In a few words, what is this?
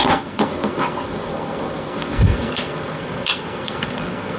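marble run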